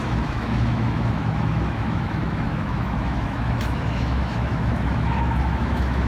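A motor vehicle's engine running steadily nearby: a low, even rumble.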